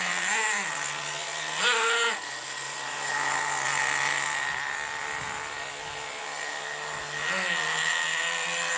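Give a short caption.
HPI Bullet MT 3.0 nitro RC monster truck's small nitro engine running steadily near idle, with several short rev blips.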